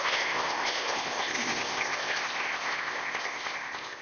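Audience applauding: a dense burst of clapping that starts at once, holds steady and begins to thin out near the end.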